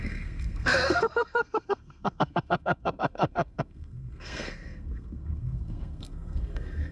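A burst of rapid 'ha-ha-ha' laughter, about a dozen quick pulses lasting a couple of seconds, starting after a loud gust-like rush half a second in. A steady low rumble runs underneath.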